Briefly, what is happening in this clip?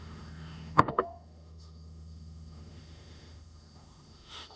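Metal tractor parts clinking and clanking as they are handled.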